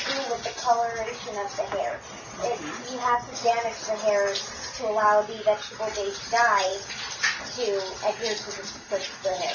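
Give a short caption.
Water from a handheld shower sprayer running over hair into a bathtub, a steady hiss of spray throughout, as bleached hair is rinsed. Voices talk over it for much of the time.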